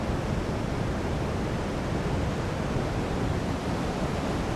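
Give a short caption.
Iguazu Falls and the swollen Iguazu River: a steady, dense rush of water pouring over the falls and churning below, without a break.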